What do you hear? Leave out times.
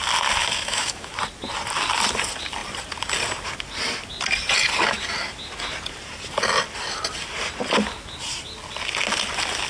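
Hand debarking tool working bark off a robinia (black locust) log: uneven scraping strokes broken by sharp knocks and cracks as bark and small roots are struck and pried loose.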